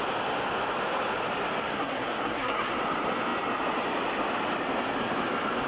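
Container freight train rolling past: a steady, continuous noise of the wagons running on the track, with faint high whining tones a little plainer near the end.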